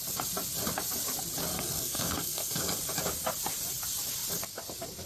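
Sliced vegetables sizzling in hot oil in a nonstick frying pan, tossed with two wooden spatulas that click and scrape against the pan. The hiss drops off about four and a half seconds in.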